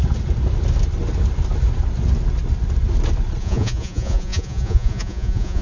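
Vehicle driving over a rough, rocky gravel road, heard from inside the cabin: a steady low rumble of tyres and suspension, with a few sharp rattles and knocks from about two and a half to five seconds in as it jolts over stones.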